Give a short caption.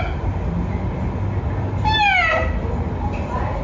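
Pet rose-ringed parakeet calling.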